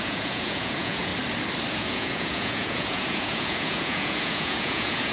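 Steady rush of a mountain stream cascading in white water over rocks and a small weir.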